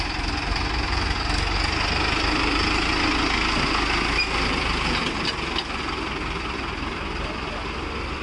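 Mahindra tractor's diesel engine running steadily.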